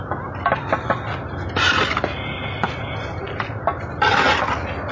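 Steel mason's trowel working on fired clay bricks and cement mortar: a scattering of short clinks and taps, with brief scrapes about two seconds in and again a little after four seconds, as mortar is spread and trimmed along the course.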